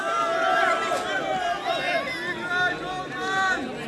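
Several voices of players and onlookers talking and calling out at once, overlapping chatter with no single clear speaker.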